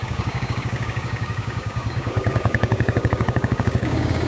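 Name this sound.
vehicle engine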